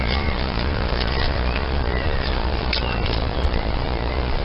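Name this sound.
bird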